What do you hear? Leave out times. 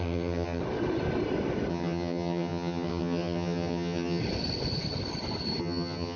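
ED9M electric multiple unit running into a station alongside the platform, its wheels rumbling on the rails.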